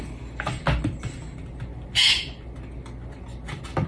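A few light clicks and taps from handling small wooden craft pieces and glue on a work surface, with one short hissing noise about two seconds in.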